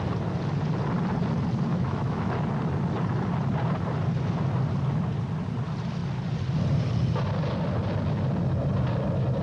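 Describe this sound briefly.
Boat under way: a steady motor and water rumble, with wind buffeting the microphone.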